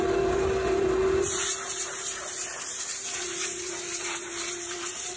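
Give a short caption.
A small electric motor runs steadily with a whine.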